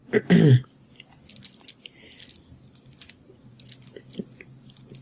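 A brief vocal sound about half a second in, then faint scattered clicks and taps as an aluminium Apple Wireless Keyboard is handled and turned over.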